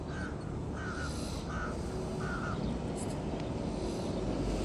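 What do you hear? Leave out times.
Street traffic noise.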